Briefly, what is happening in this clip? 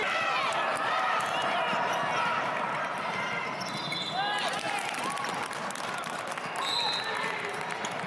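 Basketball game sounds: a ball bouncing on a hardwood court, sneakers squeaking at moments, and players and spectators calling out throughout.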